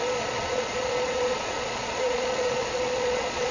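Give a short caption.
Blacksmith's forge fire burning under forced air: a steady rushing whir from the forge's blower with a constant hum running through it.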